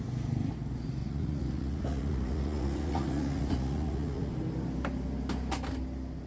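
Road traffic passing on the street, with engines running as a steady low hum. About five seconds in come a few sharp clicks and knocks.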